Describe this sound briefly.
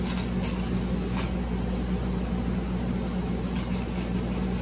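Scattered small clicks and crinkles of eating and of a paper napkin and paper plate being handled, in two clusters.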